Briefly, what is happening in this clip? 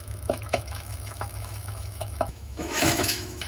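Eggs frying in a pan, a steady sizzle full of small crackles and pops.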